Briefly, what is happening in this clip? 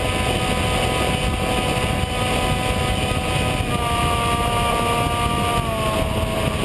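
Bixler RC plane's electric motor and pusher propeller whining, heard from the onboard camera over steady wind rush.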